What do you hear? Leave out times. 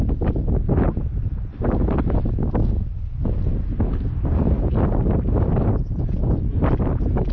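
Wind buffeting the microphone.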